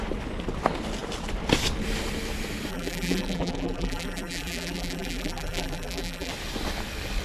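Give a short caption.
Mountain bike rolling along a narrow overgrown dirt singletrack: a steady rattle of tyres and frame over the rough ground, with a few sharp knocks over bumps and leafy plants brushing past the handlebars.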